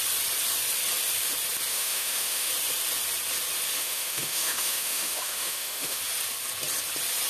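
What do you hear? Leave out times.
Tomato, green pea and spice masala sizzling in hot oil in a metal kadai as a flat metal spatula stirs it, with a faint scrape or click of the spatula on the pan now and then.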